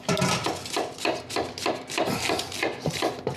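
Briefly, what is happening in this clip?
Knife chopping onion on a wooden cutting board. A few scattered knocks come first.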